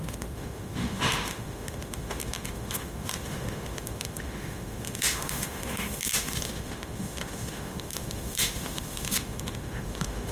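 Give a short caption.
A nail-polish-coated clay ball squeezed and torn apart by hand: faint crackling with a few sharp cracks of the coating.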